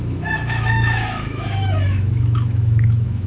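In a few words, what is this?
rooster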